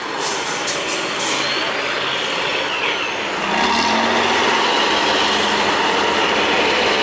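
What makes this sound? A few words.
truck engine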